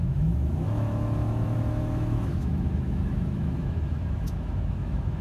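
Ford F-150 pickup's engine pulling under throttle at highway speed, heard from inside the cab over steady road rumble. A clear engine note stands out for a couple of seconds, and the revs climb as the 4R70W automatic kicks down. The owner takes this as the transmission running perfectly.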